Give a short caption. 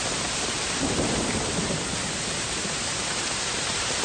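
Heavy rain and muddy floodwater rushing over a road, a steady hiss of water.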